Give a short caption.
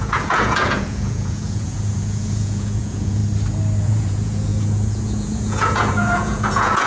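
Pieces of scrap metal clanking as they are handled and dropped, in a few separate groups of sharp knocks, over a steady low hum.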